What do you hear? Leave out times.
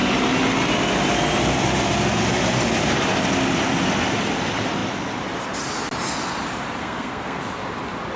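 Alstom Citadis 302 tram approaching and passing close on its rails. It makes a steady electric hum, with faint whining tones from its motors rising in pitch.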